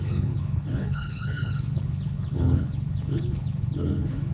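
A few short, wavering high animal calls, the clearest about a second in, over a steady low hum.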